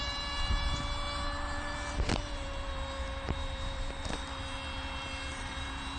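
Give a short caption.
Brushless 2212 2200kV motor and pusher propeller of an RC Saab JA 37 Viggen model jet in flight, giving a thin, steady buzzing whine whose pitch shifts slightly.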